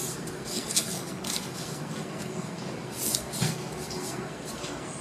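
Green felt-tip marker drawing lines on folded pattern paper along a plastic ruler. A few short strokes, with the paper and ruler rustling as they are moved.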